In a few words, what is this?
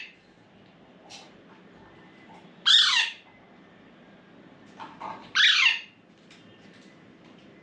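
parrot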